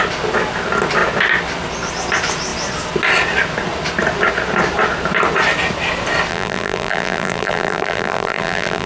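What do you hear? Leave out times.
Steel tailoring shears making small snips into the seam allowance of a curved neckline: short, irregular clicks with a few sharper snips and light fabric handling between them.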